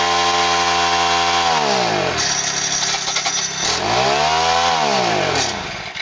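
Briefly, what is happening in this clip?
Honda FG100 tiller's GX31 four-stroke engine running steadily.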